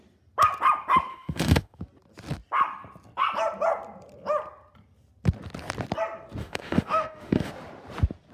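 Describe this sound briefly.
A small dog barking in repeated bursts, with sharp knocks and thuds among the barks.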